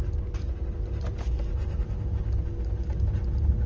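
Stylus writing on a pen tablet: a few faint, light scratching strokes and taps as words are handwritten, over a low steady background hum.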